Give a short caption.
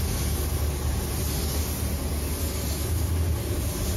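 Compressed-air hiss from a gravity-feed spray gun spraying paint, swelling and fading with each pass of the gun, over a steady low rumble.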